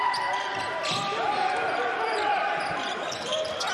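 Basketball game sound on a hardwood court: the ball bouncing on the floor amid players' voices and movement, with little crowd noise.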